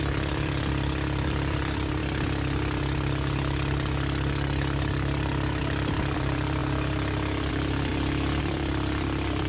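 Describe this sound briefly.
459cc four-stroke engine on a Mud-Skipper Sport surface-drive mud motor running steadily under load, pushing a jon boat along, over a steady hiss.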